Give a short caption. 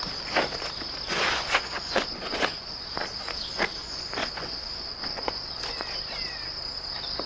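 Insects chirring steadily at a high pitch.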